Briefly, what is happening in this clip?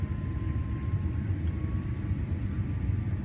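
Boeing 787 cabin noise on approach to land: a steady low rumble of engines and airflow heard from inside the cabin, with a faint thin high tone running above it.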